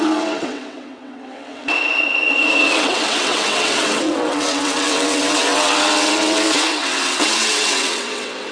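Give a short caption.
Race car engine accelerating hard up a hill-climb course, its pitch climbing and dropping back at each gear change as the car passes.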